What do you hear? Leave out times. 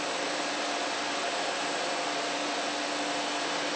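Steady machine hum of a vertical turning machine cell for railway wheels: an even whirring rush with several constant tones, unchanging throughout.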